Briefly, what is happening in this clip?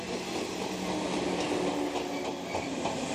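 JR West 113 series electric train, two sets coupled, approaching and running past close by.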